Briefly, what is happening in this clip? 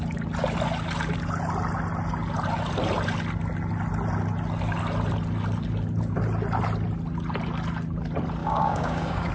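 Seawater splashing and sloshing in irregular bursts around a swimmer, over a steady low hum.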